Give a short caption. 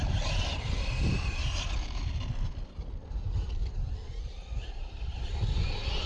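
Traxxas X-Maxx 8S electric RC monster truck being driven across a grass field, its brushless motor whining up and down in pitch as it accelerates and lets off several times, over a steady low rumble.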